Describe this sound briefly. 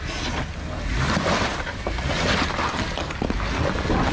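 Jeep Wrangler Rubicon JKU crawling over a rock obstacle: the engine running under load with a steady rumble, and tyres grinding and crunching over loose rock and gravel with scattered knocks.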